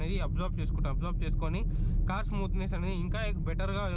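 A man talking over the steady low rumble of a Renault Scala diesel sedan being driven, heard from inside the cabin.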